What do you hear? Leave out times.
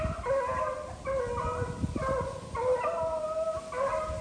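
Beagle hounds baying as they chase a rabbit.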